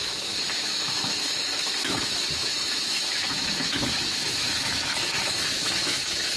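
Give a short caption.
Leafy greens sizzling in a wok over a wood fire, a steady hiss.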